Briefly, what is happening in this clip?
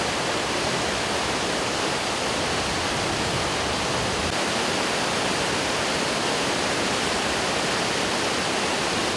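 Muradiye Waterfall, about 20 m high, in full spring flow after heavy winter snow: a steady, loud rush of falling water.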